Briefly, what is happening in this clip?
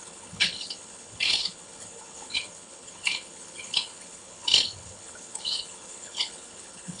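Kitchen knife paring the skin off small unripe green mangoes.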